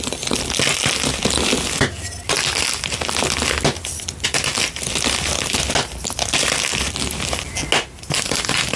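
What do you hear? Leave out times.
Blocks of gym chalk snapped and crushed in bare hands: sharp cracks as pieces break, amid near-continuous dry crunching as the chalk crumbles to powder.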